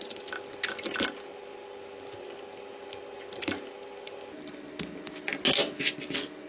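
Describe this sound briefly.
Scissors snipping through thin wooden ice cream sticks, an irregular series of sharp snaps and cracks.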